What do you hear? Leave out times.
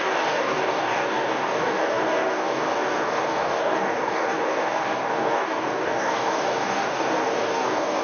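A steady, continuous noise with no pauses or clear beat, of the kind a running train makes.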